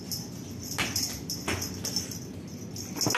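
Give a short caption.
Scattered light knocks and taps over a low steady background.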